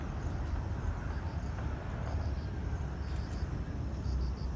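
Insects chirping in short high pulses that repeat in clusters, becoming more frequent about halfway through, over a low steady rumble.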